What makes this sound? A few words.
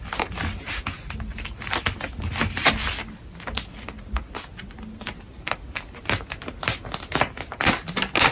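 paper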